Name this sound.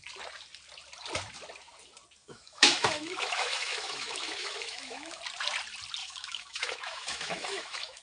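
splashing water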